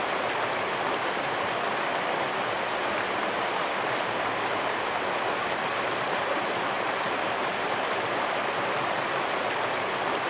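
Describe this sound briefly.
Steady rushing of flowing water, even and without pauses.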